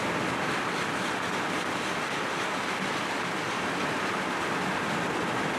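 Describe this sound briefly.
Steady rush of wind and tyre noise from a car driving at speed.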